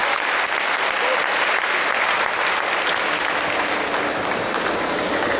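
Audience applauding a point just awarded in a kendo bout, with many sharp hand claps that thin out over the last couple of seconds.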